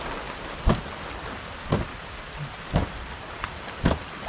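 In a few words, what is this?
chopping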